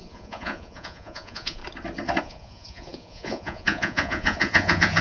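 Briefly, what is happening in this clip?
Small metallic clicks and rattles from a tin-foil impression pick being worked inside a brass TESA euro cylinder.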